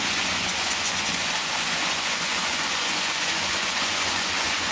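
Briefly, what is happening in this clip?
Lionel model trains running on tinplate three-rail track, a steady rolling hiss and rumble of wheels and motors.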